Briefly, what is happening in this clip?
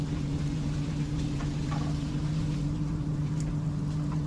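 Fishing boat's engine running with a steady low hum and a few light knocks over it.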